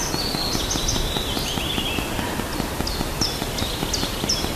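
Light breeze through pine treetops, a faint steady hiss, with small birds singing over it: scattered short high chirps, then near the end a run of about five quick, falling notes.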